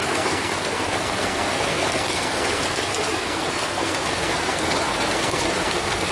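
Heavy monsoon rain pouring down, with muddy runoff flowing along the road; a steady, dense hiss.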